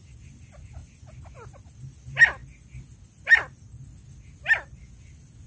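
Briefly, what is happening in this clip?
Female grey francolin calling: sharp, loud call notes.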